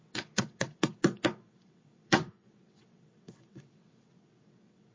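Plastic slime cup knocked upside down to tip the slime out: six quick knocks in about a second, one louder knock a little after two seconds in, then two faint taps.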